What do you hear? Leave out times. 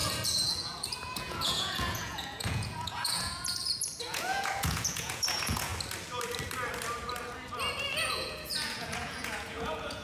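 Basketball game in a large, echoing gym: a ball bouncing on the hardwood floor amid the shouts and chatter of players and spectators.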